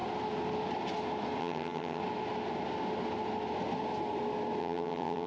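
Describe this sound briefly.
Heavy diesel truck engines running steadily at a concrete pour: a concrete pump truck and ready-mix mixer trucks, a constant loud drone with a steady whine in it.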